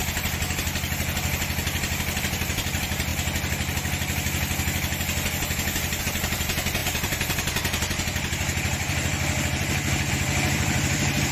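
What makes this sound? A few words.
band saw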